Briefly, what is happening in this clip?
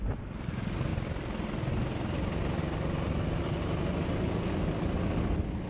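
Twin Honda engines of a Prokart racing kart running hard at racing speed, heard close up from the kart itself.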